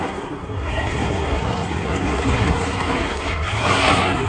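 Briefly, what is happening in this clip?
Arrma Fireteam 6S radio-controlled car running across cracked asphalt.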